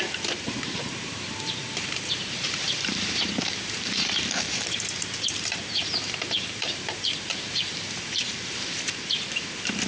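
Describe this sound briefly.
Scattered light clicks and ticks of a screwdriver and plastic and metal parts as the headlight unit of a Honda Super Cub 110 Pro is unscrewed and worked free of its housing.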